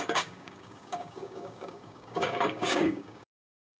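Sheet-metal case of a CD player being slid over its chassis and settled into place: light scrapes and knocks, then a louder clatter of metal knocks about three seconds in, after which the sound cuts off abruptly.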